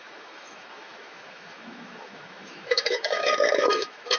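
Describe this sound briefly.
Scattered light clicks and knocks.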